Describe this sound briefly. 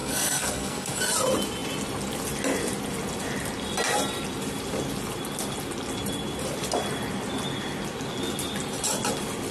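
A metal spoon stirring thick aubergine curry in a metal kadhai, with irregular scrapes and clinks against the pan, over a low steady sizzle from the pan just taken off the flame.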